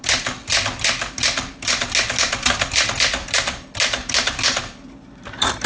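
Densmore No. 4 upstrike typewriter being typed on in dual-space mode, each key stroke advancing the carriage two spaces. A quick run of sharp clacking key strikes goes on for about five seconds, then there is a short pause and a last couple of strikes near the end.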